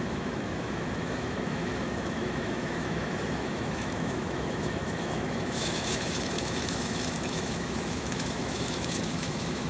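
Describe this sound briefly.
Turkey-fryer oil fire burning out of the pot: a continuous rushing noise.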